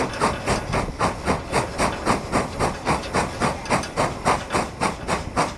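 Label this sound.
steam locomotive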